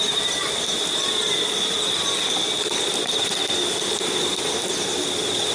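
A steady high-pitched insect trill, cricket-like, runs unbroken, with a few faint clicks about three seconds in.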